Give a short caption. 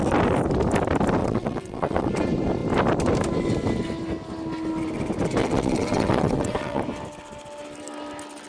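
Plastic air intake box and rubber intake duct being handled and pushed back into place.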